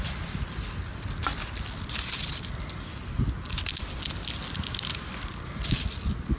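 Knife blade scraping a fatwood stick, shaving off fine resinous scrapings in short, irregular scratchy strokes, with one sharper scrape a little past halfway.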